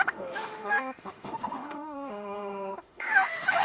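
Domestic fowl calling in a poultry pen: a few drawn-out, pitched calls that hold or step down in pitch. About three seconds in the sound breaks off and gives way to a louder, noisier farmyard din.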